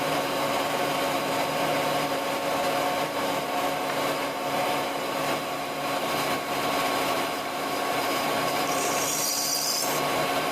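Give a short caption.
Small lathe running while a twist drill feeds into the spinning workpiece held in a collet: a steady motor and gear whine under the scraping of the cut.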